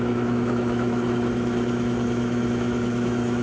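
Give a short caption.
Drill press motor running steadily, its twist bit boring a hole into a cast epoxy resin blank.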